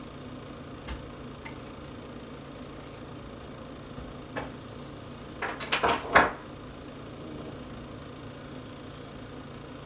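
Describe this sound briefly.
Hands handling an airsoft pistol's CO2 magazine: scattered light clicks.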